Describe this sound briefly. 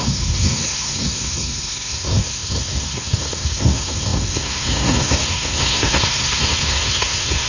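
Steam hissing continuously in the cab of steam locomotive No. 475, with occasional short knocks.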